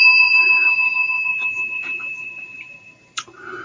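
A single bell-like chime, struck just before, ringing on with a few clear high tones and fading away over about three seconds. A faint click follows near the end.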